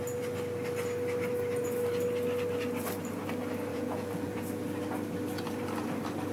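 A dog panting, over a steady faint hum.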